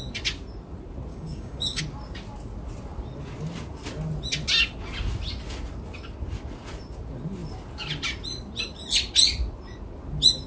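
Small birds chirping at a feeder in short, scattered calls, with a cluster of louder calls near the end.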